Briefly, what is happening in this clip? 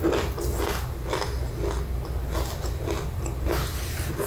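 Chewing a dry, crunchy chunk of pink red kaolin clay: a run of faint, irregular crunches.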